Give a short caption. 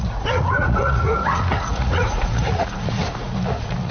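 A dog whining and giving short yips while tugging at a toy.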